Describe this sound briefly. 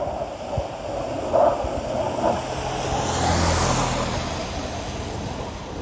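Fighter jets flying over.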